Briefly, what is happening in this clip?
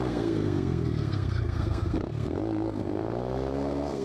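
SSR 125 pit bike's single-cylinder four-stroke engine under way, its pitch rising and falling again and again as the throttle is worked, with several sudden drops as it eases off.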